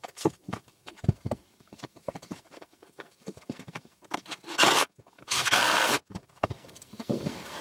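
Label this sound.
cordless drill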